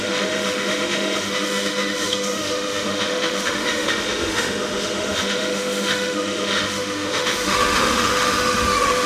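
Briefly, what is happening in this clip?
Electric stand mixer running with its K-beater, creaming butter and sugar: a steady motor hum that grows a little louder.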